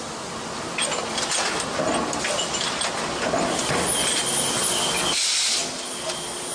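JKP-650 cold forging press with automated part handling running: steady machine clatter with scattered clicks and knocks, and a short burst of hiss about five seconds in.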